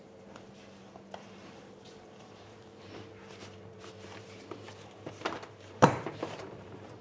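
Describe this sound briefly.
Soft handling noises of noodle dough being kneaded and rolled by gloved hands on a plastic cutting board.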